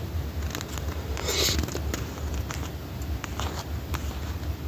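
Fingertip taps and clicks on a smartphone touchscreen while typing a search, mostly in the first two seconds with a few more later, over a low steady hum.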